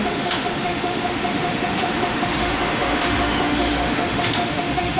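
Manual hydraulic hand stacker being worked to lift a concrete mixer: a few sharp metallic clicks, roughly a second or so apart, over a steady background hiss and faint hum.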